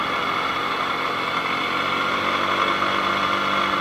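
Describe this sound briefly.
ATV engine running at a steady note.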